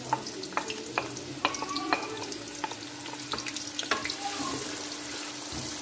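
Sliced onions sizzling in hot oil in a metal pot, a steady hiss with frequent crackles and the clicks and scrapes of a spatula stirring them against the pot.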